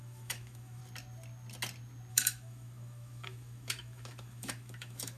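Irregular small clicks and ticks of a screwdriver working at screws and metal parts of a dental scanner's chassis, two of them sharper, about a third of the way in and near the end. A steady low hum runs underneath.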